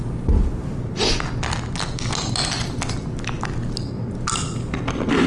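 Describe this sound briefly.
Someone eating crunchy food from a bowl with a spoon: the spoon clicking against the bowl and irregular crunches of chewing.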